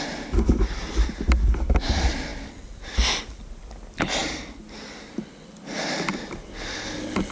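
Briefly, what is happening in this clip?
A mountain bike rolling down a dirt singletrack, heard from a body-mounted action camera: tyres crunching over dirt and gravel, the bike rattling, and wind buffeting the microphone in gusts.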